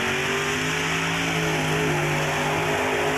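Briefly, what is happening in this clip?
Big-tire mud bogger's engine held at high revs as it runs through the mud pit.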